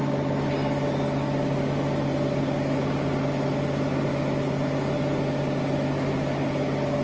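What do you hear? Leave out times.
Haas TM1 toolroom mill running with a steady machine hum.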